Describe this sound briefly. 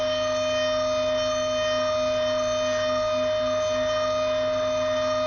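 DATRON neo+ CNC milling machine's high-speed spindle running with a steady high-pitched whine that holds one pitch throughout.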